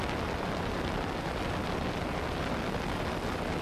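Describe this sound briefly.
Steady wind noise buffeting the microphone of a camera in flight: a loud, deep rushing rumble with a faint steady hum underneath.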